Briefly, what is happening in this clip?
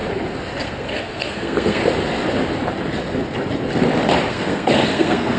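Ice hockey play on the rink: skate blades scraping and carving the ice, with several sharp knocks of sticks and puck.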